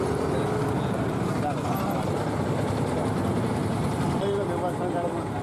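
Crowd of men chattering over one another, with a steady background rumble of street traffic.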